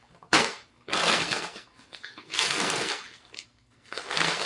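Newspaper wrapping crinkling and rustling as it is unfolded by hand, in four bursts: a short sharp one about half a second in, then three longer ones.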